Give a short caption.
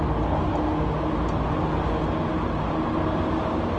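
Tokyu 8500-series electric train (set 8637F) running through an underground tunnel section. A continuous rumble of wheels on rail is overlaid with traction-motor and gear hum whose pitch climbs slowly as the train gathers speed.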